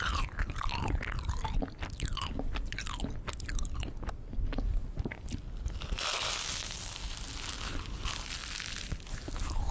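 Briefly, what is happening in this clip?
Close-miked bites and chewing of yugwa, Korean fried glutinous-rice cookies coated in puffed rice: dense crisp crunching and crackling.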